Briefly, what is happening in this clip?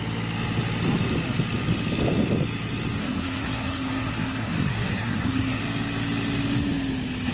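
Eicher 557 4WD tractor's diesel engine running steadily under load as it pulls a rotavator through deep mud.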